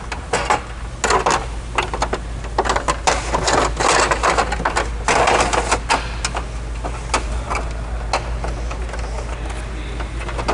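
Concept2 rowing machine's mesh flywheel cage being fed back around the flywheel housing by hand: irregular clicks, rattles and short scraping rustles as the mesh slides over the housing.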